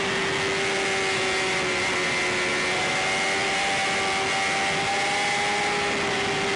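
2010 BMW S1000RR's inline-four engine running flat out at high revs near the redline at top speed, its high engine note holding steady under a heavy rush of wind noise.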